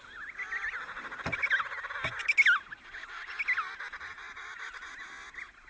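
Emperor penguin chicks calling: high, warbling whistles that wobble up and down in pitch, several overlapping. Two brief thumps come about one and a half and two and a half seconds in.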